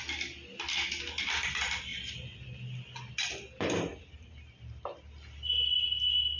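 A spatula scraping and knocking against an earthenware pot as ground coconut paste is stirred into a thick yoghurt curry, with one loud knock about three and a half seconds in. Near the end a high, steady tone sounds for about a second.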